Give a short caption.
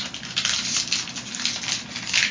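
Pregnancy test packaging being opened.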